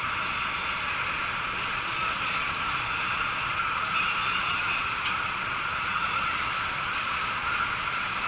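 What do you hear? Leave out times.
Steady engine hum of fire apparatus running at a bus fire scene.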